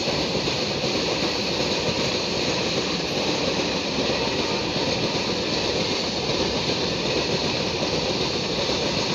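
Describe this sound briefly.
Freight train of open-top wagons passing close by, its wheels running on the rails with a steady loud clatter.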